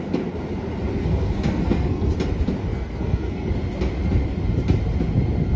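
Electric commuter train pulling out of the station and gathering speed: a steady low rumble with sharp wheel clacks over the rail joints, growing a little louder.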